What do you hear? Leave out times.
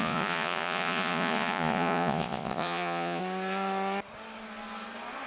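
Peugeot 106 rally car's engine revving hard at full throttle up a hillclimb. The pitch climbs again and again and drops back at each gear change or lift.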